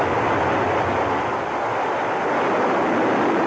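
MGM-52 Lance missile's liquid-fuel rocket booster burning just after launch: a loud, steady rushing noise that holds without let-up.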